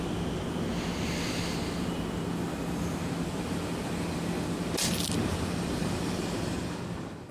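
Steady film-soundtrack background ambience with a low hum, broken once by a short, sharp swish about five seconds in. The sound fades out just before the end.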